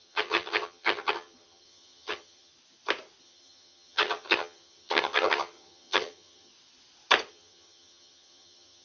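Keys being typed on a DEC VT102 terminal keyboard: short bursts of clicking keystrokes with pauses between them as a login and settings are entered, stopping near the end.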